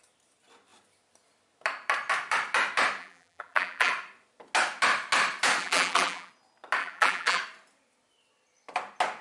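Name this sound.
hammer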